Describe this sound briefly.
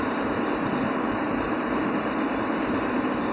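Engines of heavy pipelaying and earthmoving machines running steadily, a continuous even engine noise with no sudden changes.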